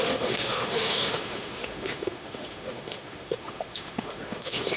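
Close-miked eating of spicy boneless chicken feet in sauce: wet slurping and chewing, louder at the start, about a second in and near the end, with soft chewing clicks between.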